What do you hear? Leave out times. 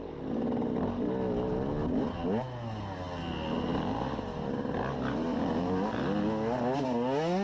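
KTM 125 EXC two-stroke enduro engine under changing throttle while riding a dirt trail, its pitch rising and falling over and over as the rider opens and closes the throttle.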